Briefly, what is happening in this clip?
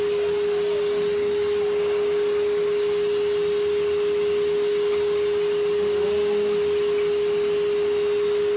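A single steady pure tone at a mid pitch, unchanging in pitch and level, over a faint hiss.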